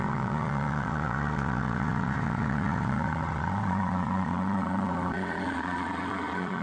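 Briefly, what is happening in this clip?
The Mercedes-AMG CLA45's 2.0-litre turbocharged four-cylinder engine being revved repeatedly: a series of quick revs that rise and fall, with a few sharp cracks among them.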